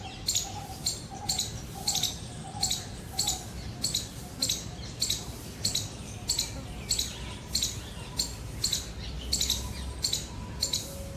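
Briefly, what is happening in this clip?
Bird calls.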